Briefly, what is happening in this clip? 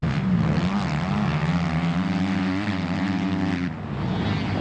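Motocross dirt bike engines revving up and falling back as riders go over the jumps, the pitch rising and dropping again and again. The sound cuts out for an instant several times where short clips are joined.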